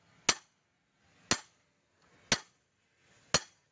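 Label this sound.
sledgehammer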